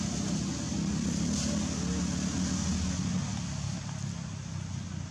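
Low rumble of a motor vehicle going past, swelling for the first few seconds and then easing off.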